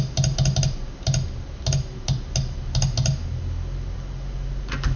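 Quick runs of computer mouse clicks as pixels are placed one at a time in a drawing program. The clicking stops a little past the middle and starts again near the end.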